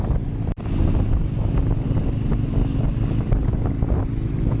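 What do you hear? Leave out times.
Motorcycle engine running at road speed.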